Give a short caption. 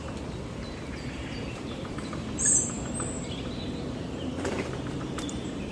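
Rural outdoor ambience: small birds chirping over a steady low background noise.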